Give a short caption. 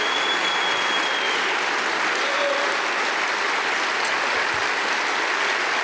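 A large audience applauding steadily in a standing ovation.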